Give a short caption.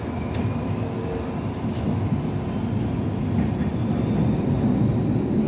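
Tokyu Toyoko Line electric commuter train running along the track, heard from inside its cab: a steady rumble of wheels and running gear.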